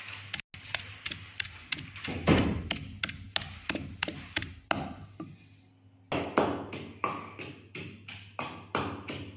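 Wooden pestle pounding green chillies and coriander in a mortar for chutney: a steady run of dull knocks, about four a second, with a short pause partway through.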